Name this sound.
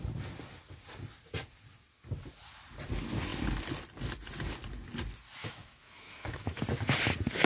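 handling noise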